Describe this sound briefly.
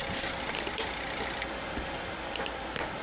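Needle-nose pliers clicking and snapping small bits of 3D-printed support material off a plastic print: a scattering of short, sharp clicks.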